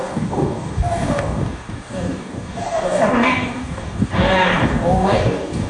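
Young macaques giving several short, high-pitched squeals that glide up and down, mixed with a woman talking.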